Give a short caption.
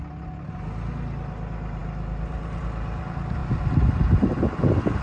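Car driving, its engine and road noise heard steadily from inside.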